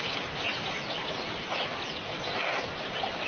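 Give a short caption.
A few short, high bird chirps, scattered and faint, over a quiet background hiss.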